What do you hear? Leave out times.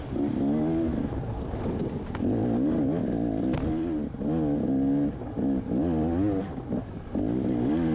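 KTM 300 XC two-stroke dirt bike engine revving up and down without pause as the rider works the throttle along tight woods singletrack.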